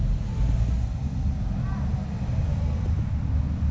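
Street ambience: a steady low rumble with faint voices of passers-by, briefly clearer about two seconds in.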